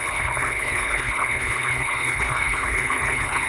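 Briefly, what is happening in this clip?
Puch Maxi moped's single-cylinder two-stroke engine running steadily under way, with wind rumble on the microphone.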